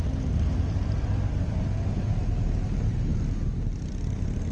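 Honda GL1800 Gold Wing's flat-six engine running at steady road speed, a continuous low drone mixed with road noise.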